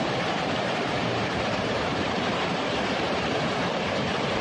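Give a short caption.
Shallow, fast river water rushing and splashing over stones in a rocky rapid: a loud, steady rush.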